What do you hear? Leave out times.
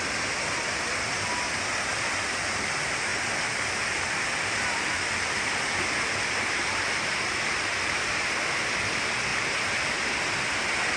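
A small waterfall pouring down a rock face into a pool: a steady rush of falling water.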